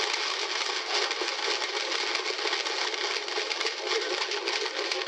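Audience applause, a dense even crackle of many hands clapping, heard on an old recording that is thin and has almost no bass.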